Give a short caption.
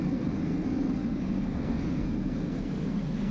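150 hp outboard motor of a bass boat running at wide-open throttle.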